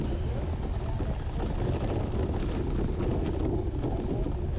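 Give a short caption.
Wind rushing over the microphone of a camera on a racing bicycle at speed: a steady, loud rush with a heavy low rumble.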